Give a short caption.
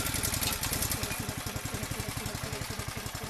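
Honda GX160 single-cylinder engine on an air compressor, pull-started cold without choke or throttle after sitting about three days. It catches at once and settles into a steady, very slow idle.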